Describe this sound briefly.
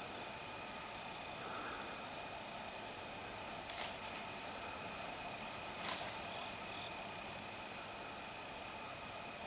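Insect chorus of crickets or katydids: a steady, high-pitched, unbroken drone.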